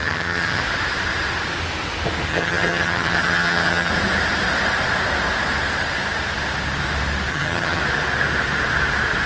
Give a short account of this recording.
Nauener Platz in Berlin was recently remodeled and reconstructed by urban planners and acousticians in order to improve its ambiance – with special regard to its sonic properties. One of the outcomes of this project are several “ear benches” with integrated speakers to listen to ocean surf or birdsong.